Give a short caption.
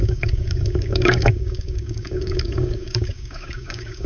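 Underwater sound picked up through an action camera's waterproof housing.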